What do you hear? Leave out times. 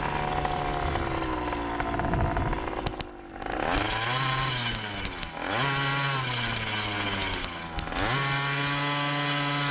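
KTM 50 SX 49cc two-stroke single-cylinder engine on a motorized bicycle, running hard at high revs under throttle, its pitch stepping up and holding.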